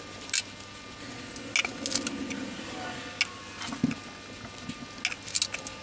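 Light, scattered metal clicks and clinks of a hand tool and loose 10 mm bolts as the camshaft retaining plate is unbolted from a Chevy 5.3L iron LS engine block.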